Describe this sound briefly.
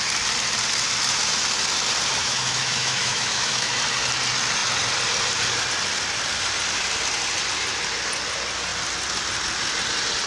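Steady mechanical running noise of the garden railway's moving models, with a strong hiss, heard from a camera riding on a circling model plane.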